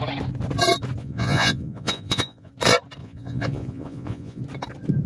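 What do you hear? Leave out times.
Metal clinks and scrapes of a socket and long breaker bar being fitted onto a truck's wheel nuts.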